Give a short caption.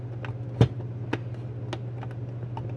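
Small plastic switch on the back of a Nelsonic Castle Grayskull alarm clock being worked back and forth by fingers, giving a string of irregular small clicks.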